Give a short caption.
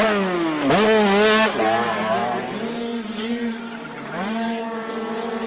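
Several 49cc two-stroke dirt bike engines revving: one holds a steady note while others rise and fall in pitch as they accelerate and back off.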